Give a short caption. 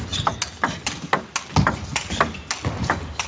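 Table tennis rally.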